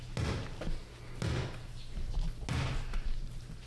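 A small rubber basketball bouncing on a hardwood floor as it is dribbled: four loud bounces about a second apart, with a few softer knocks between them.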